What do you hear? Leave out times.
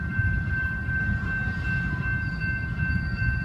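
Union Pacific double-stack container freight train rolling past a grade crossing: a steady rumble of wheels on rail, heard from inside a car.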